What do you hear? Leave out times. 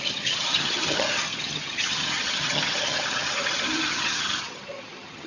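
Kitchen mixer tap running into a steel sink while water is splashed onto a face by hand, with short splashes over the steady flow.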